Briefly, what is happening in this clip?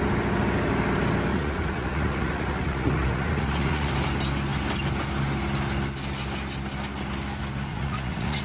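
Heavy diesel engines of earthmoving machines, bulldozers and dump trucks, running steadily. The engine note changes abruptly several times.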